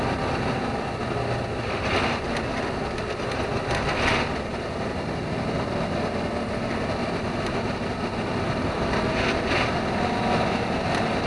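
Truck engine running steadily, heard from inside the cab, with tyre noise from a gravel road. Three brief clatters come through, at about two, four and nine and a half seconds in.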